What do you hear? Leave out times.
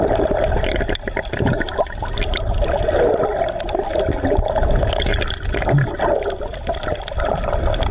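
Water heard from below the surface: a steady muffled rushing and gurgling, with a low rumble and scattered small clicks.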